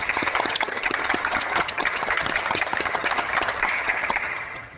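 Audience applauding with many hands clapping at once, dying away near the end.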